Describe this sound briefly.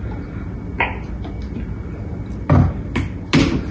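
About five short knocks and clicks of a glass syrup bottle, its cap and a small jigger being handled and set down on a countertop while simple syrup is measured into a cocktail shaker.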